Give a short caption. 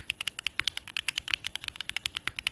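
Mechanical keyboard typing: a Dots87 with Cherry MX2A Black linear switches on a polycarbonate plate with case foam and GMK Oblivion keycaps, typed in a steady stream of keystrokes.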